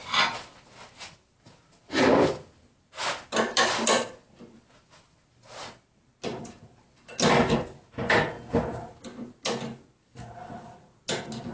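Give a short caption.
Irregular knocks, clunks and scrapes of a wooden mulberry bowl blank and cast-iron lathe parts being handled, with the lathe switched off: the blank is being set into a four-jaw chuck and the tailstock slid up along the bed and locked.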